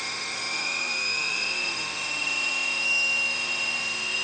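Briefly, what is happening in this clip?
Piper Cherokee 140's four-cylinder Lycoming engine at reduced power on final approach, heard from the cockpit as a steady drone with several high steady whines.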